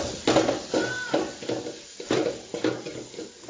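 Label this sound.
stirring pot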